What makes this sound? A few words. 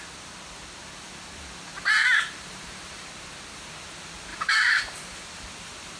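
hen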